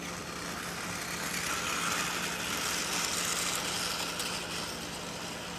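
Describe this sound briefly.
Motorized Thomas & Friends toy engines running around a plastic track.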